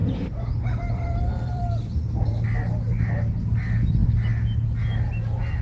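Birds calling: a few short whistled notes, then a run of about six harsh calls at roughly two a second. A steady low hum runs underneath.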